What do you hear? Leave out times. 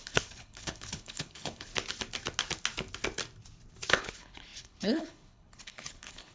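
A deck of oracle cards being shuffled by hand: a fast, uneven run of small card slaps and slides that goes on throughout.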